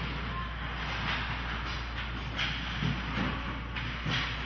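Ice hockey game sounds in a rink: steady background noise with several sharp knocks of sticks and puck, the loudest right at the start and another near the end.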